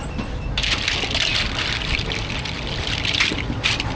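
Water streaming and splashing off mussels as a wire strainer lifts them out of a steel pot of cooking liquid, starting about a second in, with a few sharp clicks near the end.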